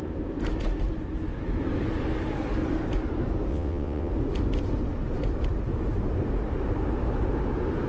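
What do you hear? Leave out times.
Electric kick scooter ride: steady wind and road rumble on the mounted camera's microphone.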